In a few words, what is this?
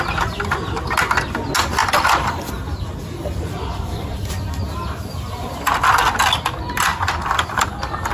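toy train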